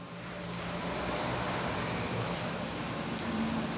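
Steady rushing noise with a low mechanical hum, swelling over the first second and then holding level.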